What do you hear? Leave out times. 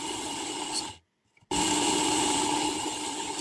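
Work Sharp Ken Onion Edition electric belt sharpener running, its abrasive belt grinding a folding knife's blade: a steady motor whine over a rasping grind.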